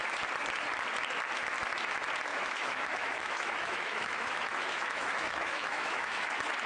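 A large audience applauding steadily, a dense patter of many people clapping at the end of a lecture.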